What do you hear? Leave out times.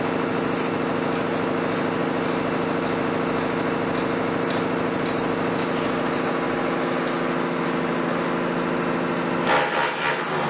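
Liebherr 924 wheeled excavator's diesel engine running steadily.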